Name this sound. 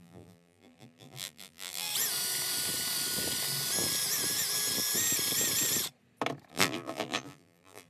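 drill press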